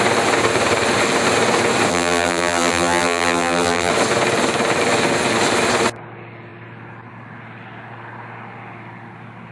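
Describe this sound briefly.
Helicopter running steadily with a low, even hum.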